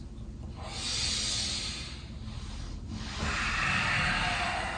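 A person breathing slowly and deeply, in yoga breathing: two long, soft breaths, the first about a second in and the second from about three and a half seconds on.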